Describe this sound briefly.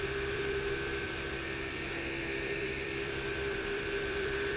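Jet boat engine running steadily under way upriver, a constant drone that rises and falls a little in pitch, over the rush of water and wind.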